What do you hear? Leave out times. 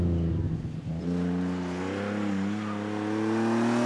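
Jaguar S-Type X200 rally car's engine accelerating hard, its pitch climbing through each gear and dropping sharply at every upshift, as the car passes and pulls away. Several passes are edited back to back.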